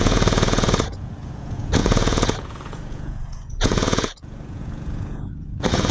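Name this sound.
gel blaster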